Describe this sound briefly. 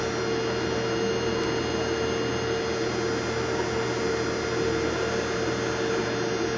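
A steady hum: one strong constant tone over an even hiss, with fainter steady tones above it.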